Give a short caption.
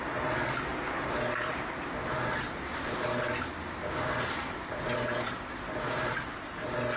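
Electrolux Turbo Economia LTD11 top-load washing machine agitating a load in soapy water, running very quietly.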